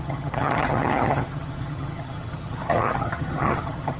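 Crunching and chewing Doritos Flamin' Hot Limón tortilla chips: a cluster of crunches about half a second in and another run of crunches near the end, over a low steady hum.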